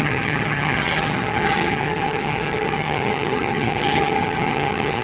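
Diesel engine of a mobile hydraulic crane running steadily under load while it holds a heavy machine above a truck bed, with a steady whine over the engine drone.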